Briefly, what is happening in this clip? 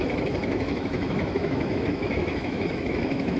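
A steady low rumble of a large ship under way.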